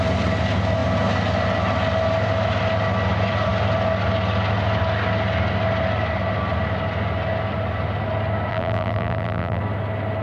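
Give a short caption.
Double-stack intermodal freight train rolling past.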